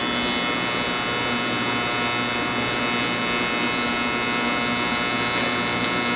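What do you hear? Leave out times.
AC TIG welding arc on cast aluminum.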